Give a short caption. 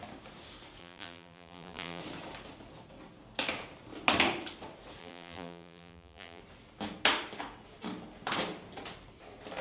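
Corrugated plastic (corflute) panels of a beehive nuc box being handled, folded and pushed through slots: irregular scrapes, creaks and knocks.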